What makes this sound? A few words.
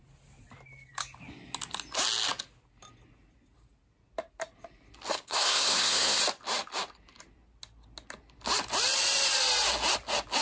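cordless drill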